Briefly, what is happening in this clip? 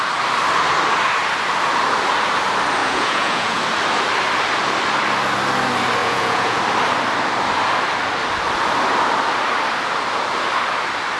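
Steady distant jet-engine roar from a twin-engine airliner lined up on the runway, heard as a broad, even hiss-like rumble with no sharp events.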